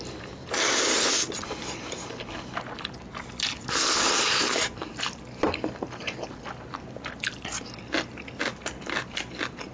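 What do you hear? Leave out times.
Close-miked eating of chewy spicy noodles.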